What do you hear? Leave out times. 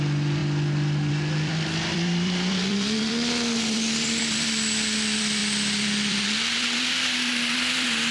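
Modified John Deere pulling tractor's diesel engine at full throttle pulling a weight-transfer sled.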